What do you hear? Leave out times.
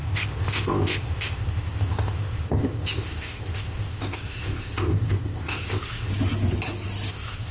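A metal utensil stirring a corn mixture in a stainless steel saucepan, with repeated clinks and scrapes against the pot's sides and bottom.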